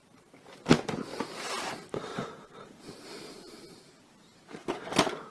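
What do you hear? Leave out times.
A VHS cassette and its sleeve being handled.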